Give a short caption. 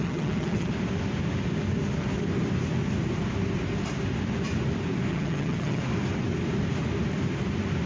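A loud, steady mechanical drone from commercial kitchen equipment, deep and unbroken throughout.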